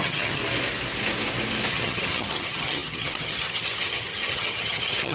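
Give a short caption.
Model train running on sectional track: the steady whir of the locomotive's motor and gearing with the light rattle of small wheels over the rails.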